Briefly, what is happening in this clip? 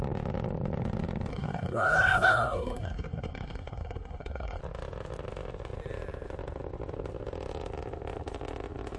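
Falcon 9 rocket's nine Merlin first-stage engines heard from miles away.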